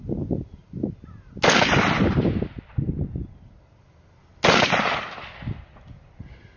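Two 5.56 rifle shots about three seconds apart, each a sharp crack with an echo trailing off over about a second.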